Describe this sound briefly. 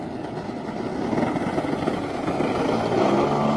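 Engine and propeller of a giant-scale composite Extra 330SC RC aerobatic plane at full throttle on its takeoff run.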